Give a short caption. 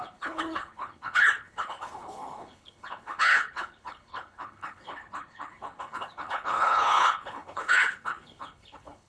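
A flock of silkie chickens clucking.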